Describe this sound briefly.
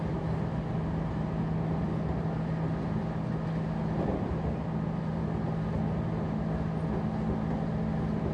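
Interior running sound of a JR Kyushu 811 series 100 subseries electric train motor car (MoHa 811-108) cruising at steady speed: continuous wheel-on-rail rumble with a steady low hum.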